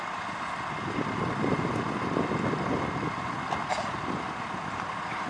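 Emergency vehicles idling steadily with a constant high hum over the top, and uneven low rumbling that comes and goes.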